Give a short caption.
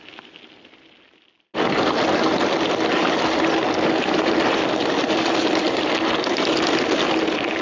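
Mountain bike rolling fast over a loose gravel track, heard from a handlebar camera: a loud, steady rush of tyre crunch and wind noise, full of fine gravel clicks.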